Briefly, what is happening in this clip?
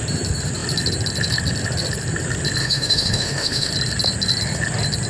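Night insects: crickets chirping in rapid pulsing trills over a steady high-pitched insect drone.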